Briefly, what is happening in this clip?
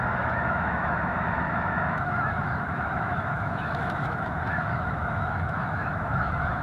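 A huge flock of snow geese calling all at once.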